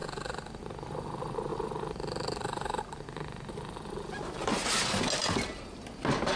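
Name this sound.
cat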